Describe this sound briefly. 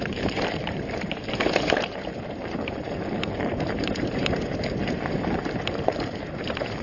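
Specialized Stumpjumper mountain bike riding fast down a dirt singletrack: a steady rush of wind on the microphone and tyre rumble over the ground, with the bike rattling and several sharp knocks as it hits bumps.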